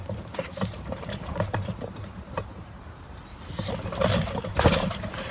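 Soft thumps and rustling of feet and hands on a trampoline mat during a cartwheel, with the loudest thump, the landing, about four and a half seconds in.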